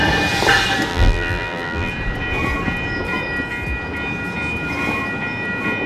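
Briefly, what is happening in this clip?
Commuter train passing close by at a grade crossing, its bi-level coaches rumbling along with wheels clacking over the rails.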